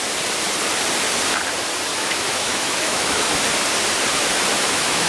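Waterfall rushing over rocks: a steady, even hiss of falling water.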